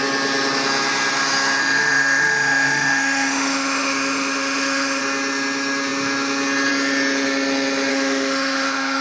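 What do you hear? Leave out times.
Radio-controlled MD 500 scale helicopter lifting off and flying away.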